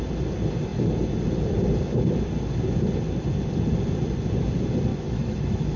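Thunder rumbling, swelling in several rolls and loudest about two seconds in.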